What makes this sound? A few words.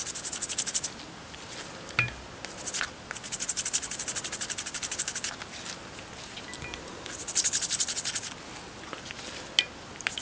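toothbrush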